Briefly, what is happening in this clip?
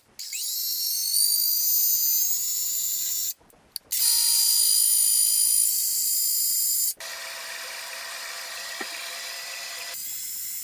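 Small metal lathe running, turning down a stainless steel bar with a cutting tool, with a high whine from the spindle drive.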